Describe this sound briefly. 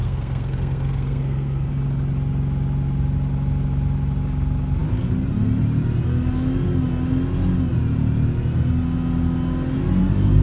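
Bus engine and drivetrain heard from inside the passenger saloon while driving.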